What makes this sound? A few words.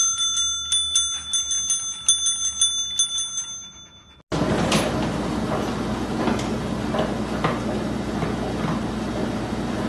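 service bell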